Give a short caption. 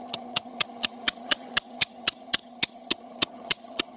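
A hammer tapping a sap spout into a drilled taphole in a maple trunk: one tap.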